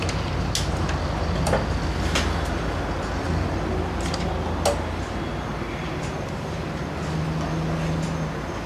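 A steady low rumble with a few sharp clicks scattered through it; the clicks come from typing on a computer keyboard and clicking a mouse.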